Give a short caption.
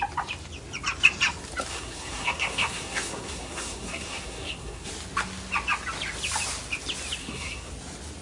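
Seven-week-old chickens, Cornish cross broilers and egg-layer pullets, calling softly in many short, high peeps and chirps scattered throughout.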